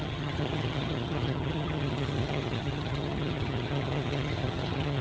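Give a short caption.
A boat's engine running steadily, a low drone under a rushing noise of wind on the microphone.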